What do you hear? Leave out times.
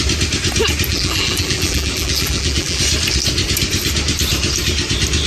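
A small engine running steadily, with a fast, regular low pulse and no change in speed.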